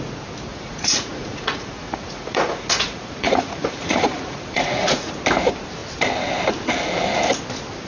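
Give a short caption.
Small plastic line-tensioner brackets with double-sided tape pads being handled and fitted to a PVC window frame.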